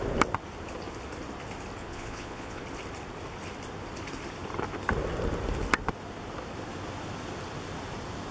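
A dog wading through boggy mud and shallow water: two bouts of splashing and squelching, one at the start and one about five seconds in, each ending in a sharp slap, over a steady background hiss.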